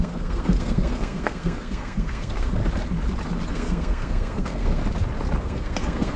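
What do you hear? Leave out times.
Cannondale Habit full-suspension mountain bike ridden along a dirt trail: a steady rumble of tyres on the ground, with many scattered clicks and rattles from the bike.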